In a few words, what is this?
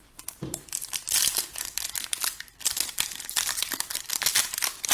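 card pack wrapper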